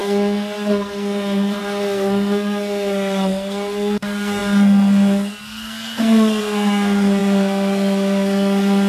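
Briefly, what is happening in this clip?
Cordless random orbital sander running against a plywood edge, a steady motor hum with the grit scraping on the wood.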